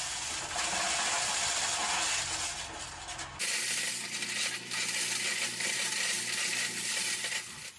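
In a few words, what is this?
corn kernels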